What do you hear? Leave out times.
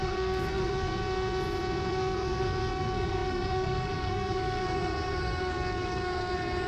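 Mini Drak flying wing's brushless electric motor and propeller heard from the onboard camera: a steady high whine over a low rush of wind.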